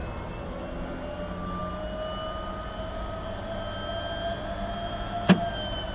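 Pratt & Whitney PT6B-37A turboshaft of an AW119 Koala helicopter being run as a cooling run to bring down its inter-turbine temperature (ITT), heard from inside the cockpit: a steady whine that rises slowly in pitch. A single sharp click about five seconds in.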